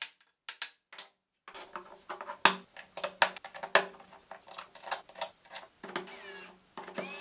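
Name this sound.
hand tools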